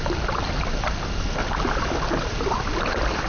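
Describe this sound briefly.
Kayak paddle strokes in calm water: the blades dipping and pulling through.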